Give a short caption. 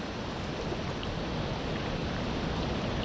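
Steady rush of small sea waves washing on the shore, mixed with wind on the microphone.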